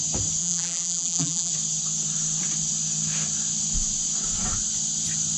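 Steady, high-pitched chorus of insects droning on without a break, with a faint low hum beneath and a soft tick near the start.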